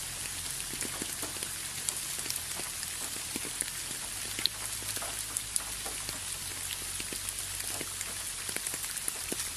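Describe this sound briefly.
Steady rain.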